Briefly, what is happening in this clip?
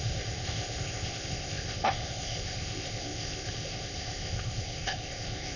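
Metal spoon stirring yogurt into chickpea chaat in a glass bowl, with a few sharp clinks of spoon on glass.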